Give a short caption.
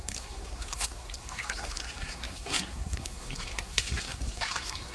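Shallow tidal water trickling and sloshing, with many small splashes and wet clicks as hands work in it, over a steady low rumble.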